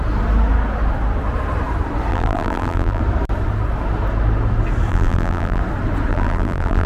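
City street ambience with a steady low rumble of traffic. The sound cuts out for an instant about three seconds in.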